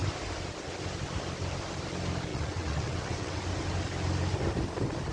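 Damaging storm winds rushing steadily through the trees, with gusts buffeting the microphone in an uneven low rumble.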